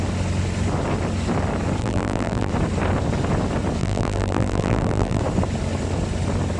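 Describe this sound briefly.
Outrigger boat's engine running steadily under way, a constant low drone.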